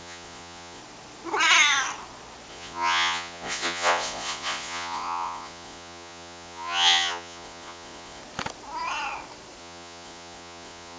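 Maine coon cat meowing several times, short calls about half a second each, the loudest about one and a half and six and a half seconds in. About three and a half seconds in there is a rapid clatter of clicks: a plastic ball bouncing on the wooden floor.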